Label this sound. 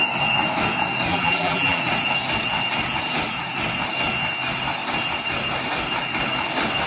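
barbed wire machine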